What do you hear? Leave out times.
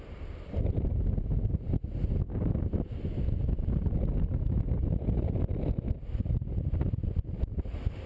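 Wind rushing over the microphone of a harness-mounted camera on a paraglider in flight.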